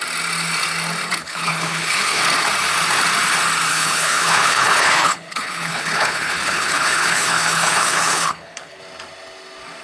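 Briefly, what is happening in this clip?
Bowl gouge cutting into a spinning locust blank on a wood lathe, hollowing out a mortar: a steady scraping, shaving cut that stops briefly several times as the tool is lifted.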